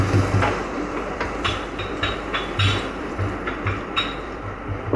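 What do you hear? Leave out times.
A kachori deep-frying in oil in a kadai, with a faint steady sizzle and scattered crackles. A wire-mesh skimmer clicks and scrapes against the pan as it presses the puffing kachori into the oil.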